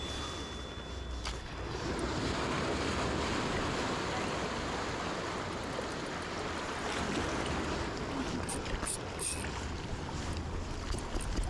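Sea waves washing against a rocky shore, with wind rumbling on the microphone.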